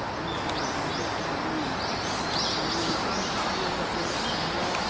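Birds chirping faintly, a run of short high calls through the middle, over a quiet outdoor hush.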